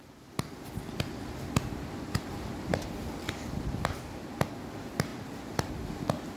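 Pot of minced meat and potatoes simmering on the stove after a splash of water, a steady cooking hiss with a sharp tick about twice a second. It cuts off suddenly near the end.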